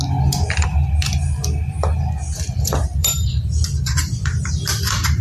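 Hard plastic clicks and knocks of a washing-machine drain pump and its housing being handled, over a steady low hum.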